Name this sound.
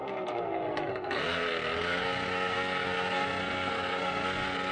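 motorcycle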